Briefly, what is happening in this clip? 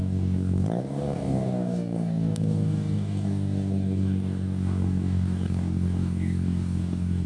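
2017 Subaru Impreza's 2.0-litre flat-four idling steadily through a Nameless aftermarket muffler, heard at the exhaust tip.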